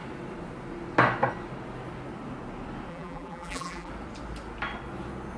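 Water and then milk poured from glass jugs into flour in a stainless steel mixer bowl, with a loud knock of dishware about a second in and two lighter clicks later.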